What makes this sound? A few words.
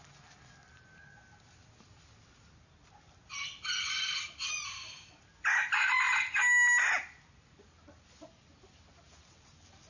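chicken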